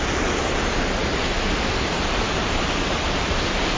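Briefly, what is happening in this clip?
Spillway outflow: water rushing steadily over and below a concrete dam spillway, a loud, unbroken churning white-water noise.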